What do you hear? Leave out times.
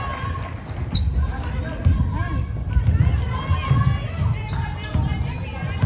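Basketball being dribbled and bouncing on a hardwood gym floor during play, a run of short low thuds, with players' and spectators' voices in the gym.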